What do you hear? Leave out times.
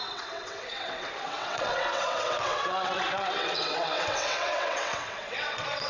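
Basketball bouncing on a hardwood gym floor amid indistinct crowd and bench voices echoing in the hall.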